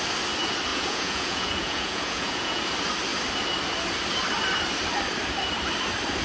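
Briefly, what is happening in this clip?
Small waterfall pouring into a pool: a steady rush of falling water.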